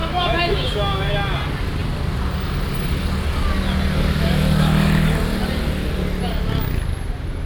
The police are stopping a deceased father, Traffic sound